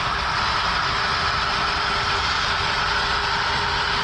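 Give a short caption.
HO scale model train running on the track: a steady mechanical rumble of wheels on rails, with a sound-equipped diesel locomotive's engine sound.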